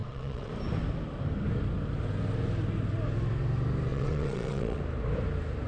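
Yamaha MT-07's parallel-twin engine running steadily at low road speed, a continuous low drone. A short sharp sound cuts in near the end.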